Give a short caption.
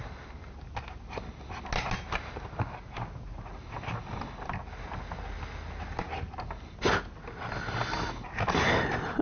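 Small, sharp plastic clicks and taps as a Bachmann NEM vacuum-pipe coupling is worked into the NEM pocket of an OO gauge model coach.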